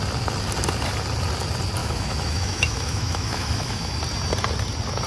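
Outdoor background: a steady low rumble like wind on the microphone under a steady high-pitched hiss, with a few faint light clicks.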